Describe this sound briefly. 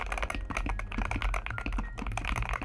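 Fast continuous typing on a Varmilo Minilo75 HE 75% keyboard with magnetic Hall-effect linear switches, an aluminium plate in a tray mount and PBT keycaps: a dense run of key clacks.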